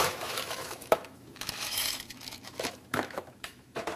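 Rustling and crinkling, with a few sharp clicks and knocks, as ice is fetched for a glass.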